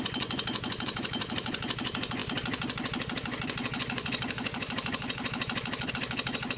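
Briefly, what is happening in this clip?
Twin-cylinder compressed-air engine built from two weed-trimmer engines, running backwards with a fast, even stream of exhaust puffs and mechanical knocking.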